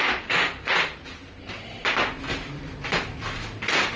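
Bubble wrap popping under foot: about seven sharp, loud pops at uneven intervals, three close together at the start and the rest spread out.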